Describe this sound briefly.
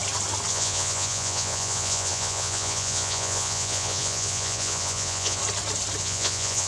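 Steady rushing noise like running water, over a constant low hum, with a faint click now and then.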